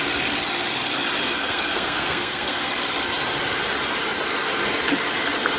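Samsung SR8730 robot vacuum cleaner running over a wooden floor: a steady whir from its suction fan and motors, with its side brushes sweeping. A couple of light clicks come near the end.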